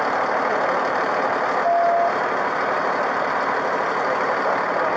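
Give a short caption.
Steady hum of idling vehicles and road traffic.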